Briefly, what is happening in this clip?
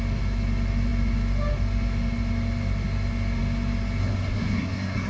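Airport rail link electric train heard from inside the carriage while running at steady speed: a constant low rumble from wheels on track, with several steady humming tones layered over it.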